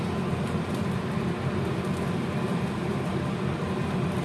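Steady hum and whoosh of a running fan in a kitchen.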